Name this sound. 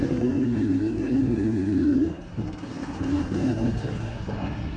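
dirt bike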